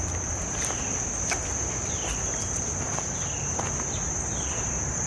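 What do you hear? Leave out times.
Steady high-pitched trilling of an insect chorus, with footsteps crunching on a leaf-strewn dirt path.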